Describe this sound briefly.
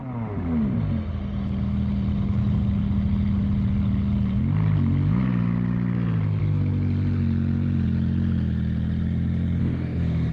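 A supercar engine revved again and again in quick blips, each rising and falling, with crackles between them.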